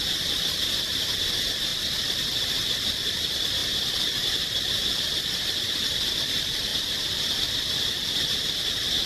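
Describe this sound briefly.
A chorus of insects droning steadily at one high pitch.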